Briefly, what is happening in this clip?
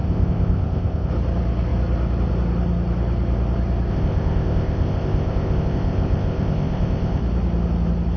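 A boat's engine running loudly and steadily over a rushing noise.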